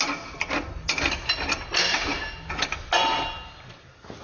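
Ratchet clicking in quick runs among metal clinks as lifting gear is rigged over an engine, ending with a sharp, ringing metal clank about three seconds in.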